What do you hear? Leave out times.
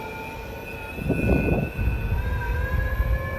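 Geared electric skateboard motors whining, several tones climbing slowly in pitch as the board speeds up, over a low road rumble.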